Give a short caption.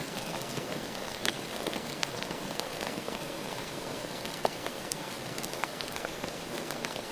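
Steady rain falling on the forest: a constant even hiss with scattered louder single drops ticking.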